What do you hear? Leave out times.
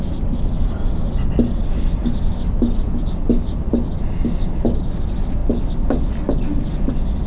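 Writing by hand.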